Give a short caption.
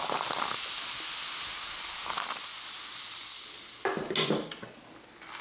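A fizzy drink over ice foaming in a tumbler held close to the microphone: a steady crackling fizz with a few small ice clicks.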